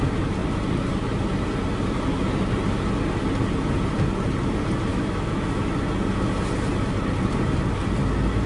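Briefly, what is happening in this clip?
Steady noise inside a car crawling in traffic in heavy rain: a low engine hum under the even hiss of rain on the windshield and body.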